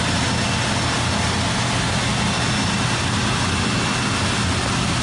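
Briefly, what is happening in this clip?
Steady hum of the machine-shop floor.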